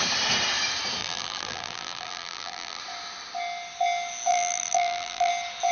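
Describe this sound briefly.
Long container freight train passing close by at speed.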